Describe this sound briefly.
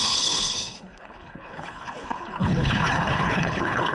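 Scuba divers breathing through regulators underwater: short hissing inhalations alternate with longer bursts of bubbling exhaled air, a few breath cycles in all.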